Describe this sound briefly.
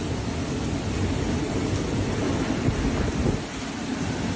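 Hurricane rain pouring and strong wind blowing, a loud, steady rush with wind rumbling on the microphone.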